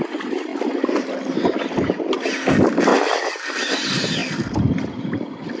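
Wind buffeting the microphone over water lapping at a small boat's hull, with a louder low gust about two and a half seconds in.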